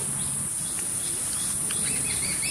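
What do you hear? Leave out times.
Steady high-pitched drone of insects in the grass.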